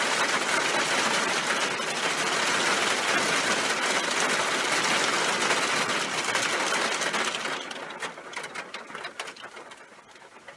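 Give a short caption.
Heavy hailstorm: a dense, continuous rattle of hail and rain hitting hard surfaces.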